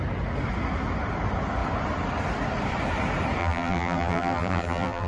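Steady noise of road traffic passing close by, with wind rumbling on the microphone.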